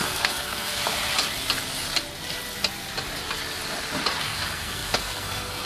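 Broccoli, carrots, mushrooms and egg tofu sizzling in oil in a wok while a wooden spatula stirs and tosses them, with many short knocks and scrapes of the spatula against the wok.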